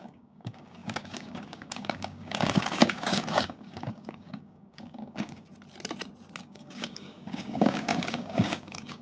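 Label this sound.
foil packaging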